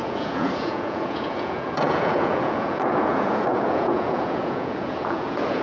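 Pool shot: a sharp crack of the cue on the cue ball about one and a half seconds in, followed by several more clacks over the next two seconds as the balls strike each other and the cushions, over a steady background hum.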